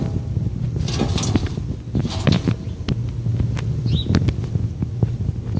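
Rat caught in a wire-mesh live trap, moving about inside it: scattered light clicks and knocks against the cage, with a short high squeak a little past the middle and another near the end.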